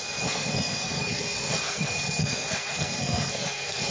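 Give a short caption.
Roll n Vac wet/dry vacuum extractor running with a steady motor whine while its hose sucks up thick wet mud, the suction gurgling and slurping unevenly with frequent small knocks of debris.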